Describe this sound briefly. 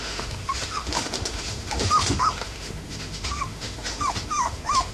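Three-week-old rough collie puppies squeaking and whimpering: many short, high, arched squeals one after another, with scattered soft clicks from movement on the bedding.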